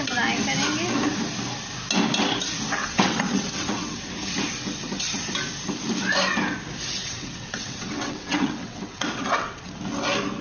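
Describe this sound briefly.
A long metal spoon stirring boiled white chickpeas into frying masala in an aluminium pot, with irregular scrapes and knocks against the pot over a steady sizzle.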